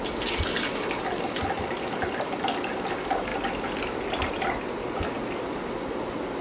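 Shaken kamikaze cocktail poured from a Boston shaker tin into a martini glass: a faint, steady trickle of liquid with a few light clicks.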